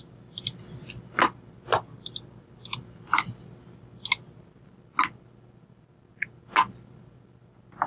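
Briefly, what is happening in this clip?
Computer mouse clicks: short sharp clicks at irregular intervals, some in quick pairs, with brief pauses between.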